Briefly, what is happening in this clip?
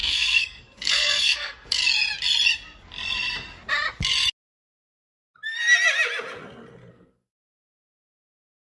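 Domestic waterfowl calling: two long, wavering nasal calls.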